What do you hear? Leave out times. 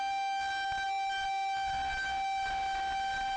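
Federal Signal 2001-130 single-tone electromechanical outdoor warning siren sounding a loud, steady tone: a tornado warning.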